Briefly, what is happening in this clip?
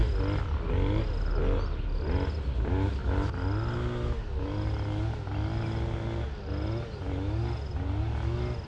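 A chorus of animals calling from a wetland.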